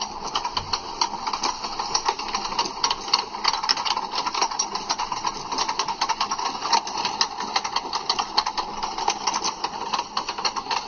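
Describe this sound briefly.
Megafobia wooden roller coaster climbing its chain lift hill.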